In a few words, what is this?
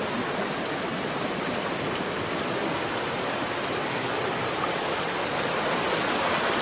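stream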